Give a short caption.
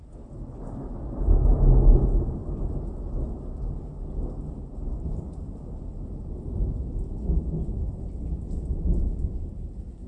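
Thunder rolling over steady rain.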